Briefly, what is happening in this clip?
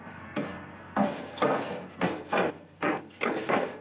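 Pressure-treated 2x8 deck boards knocking and scraping as they are slid and set onto a steel trailer frame.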